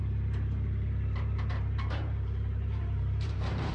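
Chevy S10 pickup's carbureted engine running at low revs, loud and low through an exhaust that has been cut off with no muffler, sounding like a tractor. The truck is being driven up onto a flatbed trailer, and there is a louder, noisier stretch near the end.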